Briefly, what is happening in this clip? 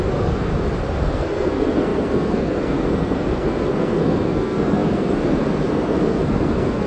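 Steady rush of river water, with wind rumbling unevenly on the microphone.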